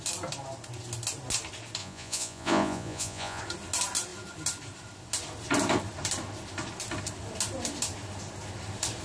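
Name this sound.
frying seeds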